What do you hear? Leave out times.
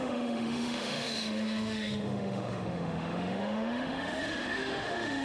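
Holden Commodore V8 engine revving hard through a burnout, its rear tyres spinning and screeching amid the smoke.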